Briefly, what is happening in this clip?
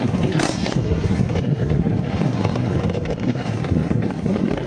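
Wind buffeting the microphone.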